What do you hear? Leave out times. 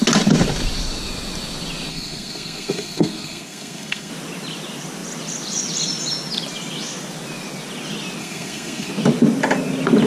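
Scattered knocks and clunks of fishing gear being handled in a small boat.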